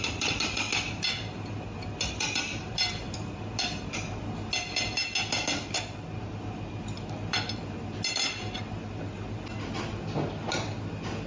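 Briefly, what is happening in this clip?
Knife and fork clinking and scraping against a ceramic plate while cutting up and mashing food, in quick clusters of sharp ringing taps with short pauses between them.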